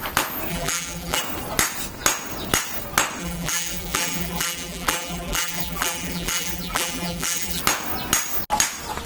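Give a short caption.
Hand hammer forging a hot steel billhook blade on a steel anvil.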